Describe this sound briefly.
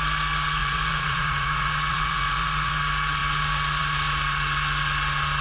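Motorcycle engine running at steady revs under way, its note holding nearly constant over a low rumble.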